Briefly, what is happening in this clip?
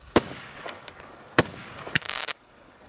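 Joker Fireworks JFC19 "Wow!" multi-shot firework cake firing shot after shot.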